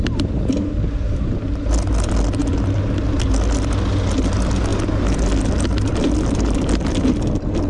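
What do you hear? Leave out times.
Riding noise from a bicycle-mounted camera: a steady wind rumble on the microphone and tyre noise over rough, patched asphalt. Frequent small clicks and rattles come from the bike jolting over the bumps.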